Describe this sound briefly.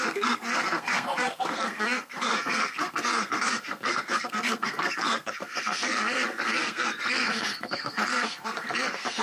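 A flock of Indian Runner ducks quacking continuously, many birds calling over one another.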